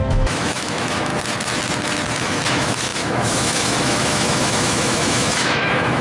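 Compressed-air paint spray gun hissing in a long, steady spray, easing off briefly about five seconds in.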